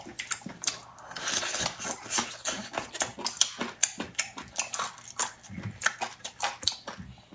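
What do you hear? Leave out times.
Close-up eating sounds: people chewing and sucking on braised chicken feet, a quick, irregular run of wet smacks and small clicks.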